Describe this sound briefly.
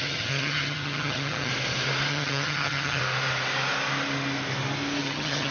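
Off-road SUV engine running hard as it drives through snow.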